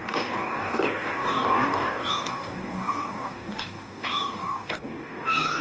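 A young kitten mewing: about six short, high-pitched cries, with a few sharp clicks between them.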